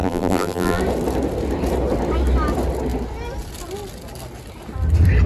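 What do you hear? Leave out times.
Running noise inside a moving passenger train carriage.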